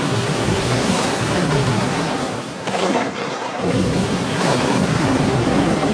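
Loud rushing noise of ocean surf, which thins out for about a second roughly two and a half seconds in and then surges back.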